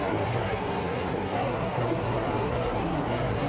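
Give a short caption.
R160 subway train running through a tunnel, heard from inside the front car: a steady roar of wheels on rail with occasional sharp clicks over the track.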